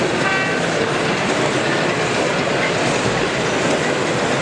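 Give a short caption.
Model diesel locomotive running with DCC sound: a steady, dense engine and running noise from a BR Class 26 model hauling goods wagons.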